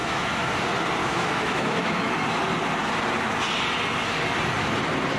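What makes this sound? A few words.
engine room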